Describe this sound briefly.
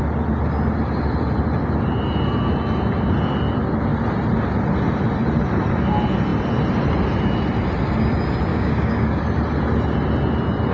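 Low, steady rumble of the ro-ro ferry Botnia Seaways' engines as it turns in the harbour.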